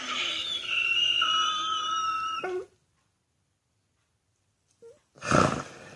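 Men stifling laughter behind their hands: a high, squeaky wheeze held for almost three seconds, then a pause, then a short snorting burst of laughter near the end.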